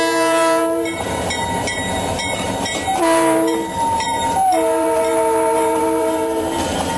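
A freight train's lead diesel locomotive sounds its air horn three times as it passes close by: a long chord, a short one, then another long one. Under the horn the diesel engines rumble and the wheels clack over the rails.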